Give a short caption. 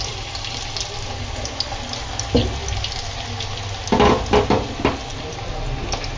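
Hot oil in a kadhai sizzling and crackling steadily as cauliflower and gram-flour koftas deep-fry.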